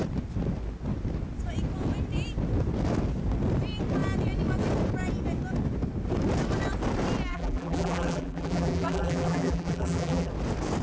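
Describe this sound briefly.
Wind buffeting the microphone: a loud, steady low rumble with gusts.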